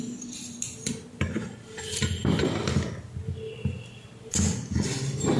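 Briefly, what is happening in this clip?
Steel wire-twisting pliers and stiff safety wire handled against a small metal block: irregular metallic clicks, clinks and rattles as the wire is worked through the screw heads and twisted.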